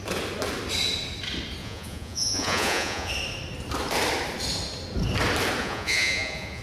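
Squash rally: the rubber ball knocked by rackets and smacking off the court walls, a sharp knock every second or so, mixed with short high squeaks from players' shoes on the wooden court floor.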